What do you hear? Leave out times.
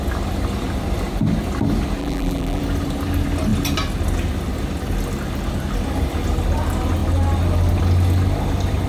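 Aquarium filter running, a steady low hum with faint trickling water.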